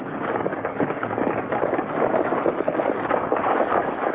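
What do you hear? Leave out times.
A horse-drawn stagecoach at a gallop coming up and passing by.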